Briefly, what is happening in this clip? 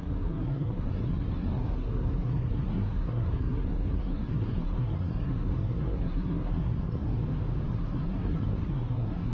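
Steady in-cabin drive noise of a BMW X5 E70 3.0d straight-six diesel SUV cruising at about 200 km/h on a motorway: a low, even rumble of tyres, wind and engine that holds unchanged throughout.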